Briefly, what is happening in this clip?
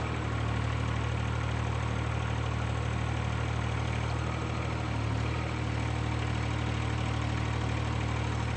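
John Deere 1025R compact tractor's three-cylinder diesel engine running steadily with an even, pulsing hum.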